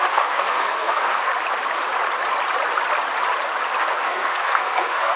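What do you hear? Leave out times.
Shallow rocky stream running over stones: a steady, even rush of water with fine splashing.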